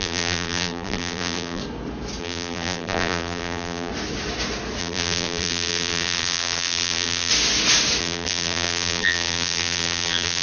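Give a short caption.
Household handling noises: irregular rustling and scraping with light knocks and clatter, over a steady low hum.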